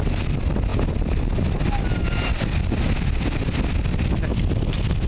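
Wind buffeting the microphone over the rush of waves breaking in shallow surf, a loud, steady rumble.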